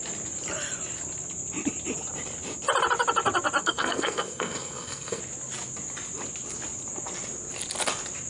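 Crickets trilling steadily in a night-time chorus. About three seconds in, a loud, short burst of rapid pulses, about eight a second, fades out over a second and a half. A sharp click comes near the end.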